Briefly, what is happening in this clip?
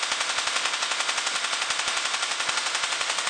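Rotary spark gap Tesla coil of about 100 W running, its spark gap firing in a loud, dense, rapid crackling buzz without let-up.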